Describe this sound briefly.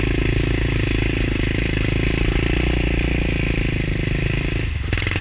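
ATV engine running steadily while riding along a snowy trail.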